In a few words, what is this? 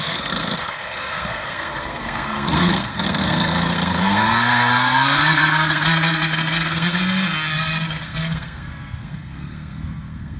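dirt bike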